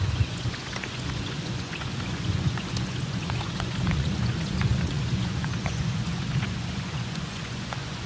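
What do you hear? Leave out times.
Light rain pattering, many scattered drop ticks over a low steady noise.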